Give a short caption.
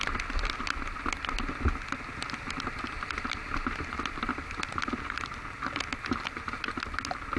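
Heavy rain: a steady hiss of rain on a wet street, with frequent, irregular sharp taps of drops landing close to the microphone.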